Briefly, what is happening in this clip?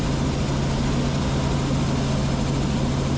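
Helicopter running steadily in flight: an even engine-and-rotor drone with a constant low hum that never changes in pitch or loudness.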